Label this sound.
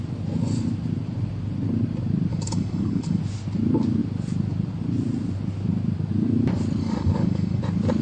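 cat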